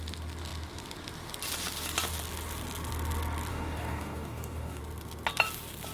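Crumbled couscous patties sizzling steadily in a frying pan on a gas camping stove, with a few light clicks and scrapes of a plastic spatula.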